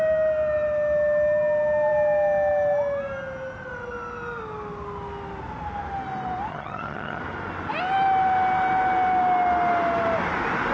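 Golden jackal howling: a long, slowly falling howl, with a higher second voice rising and falling alongside it. A new howl starts about eight seconds in, followed by a short lower one near the end.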